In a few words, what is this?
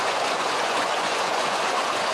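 stream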